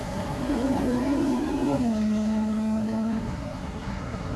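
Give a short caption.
Infiniti G37x's 3.7-litre V6 accelerating hard, heard from inside the cabin.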